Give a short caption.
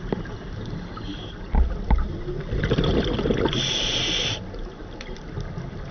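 Scuba diver breathing through a regulator underwater. Short hissing inhalations alternate with louder bursts of bubbling exhaust, about four breaths in all.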